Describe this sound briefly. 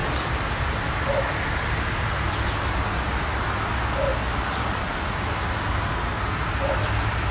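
Outdoor ambience: insects chirping in a high, rapid, steady pulse over a low steady rumble.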